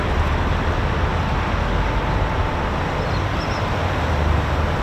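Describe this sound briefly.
Steady outdoor ambience: a low rumble of distant road traffic with some wind on the microphone.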